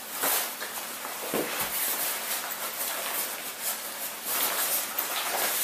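Insulated winter boots being pulled on: irregular rustling and scuffing, with a few sharp knocks. The loudest knock comes about half a second in.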